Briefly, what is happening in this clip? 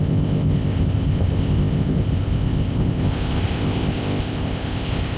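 Wakeboard tow boat's engine running at a steady speed.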